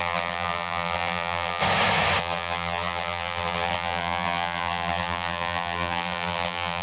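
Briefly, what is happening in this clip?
Claas Lexion 760 TT combine harvester with a nine-row Geringhoff corn header running steadily under load while harvesting grain maize: a deep engine hum under the dense noise of the header and threshing gear.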